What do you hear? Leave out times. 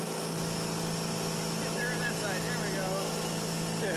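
Ski boat engine opening up to full throttle.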